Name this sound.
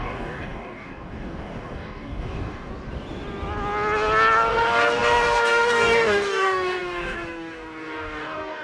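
motorcycle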